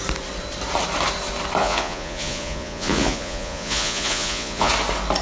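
Fast-food restaurant clatter: scattered knocks and clinks of trays and dishes, the sharpest about one and a half seconds in, over a steady hum.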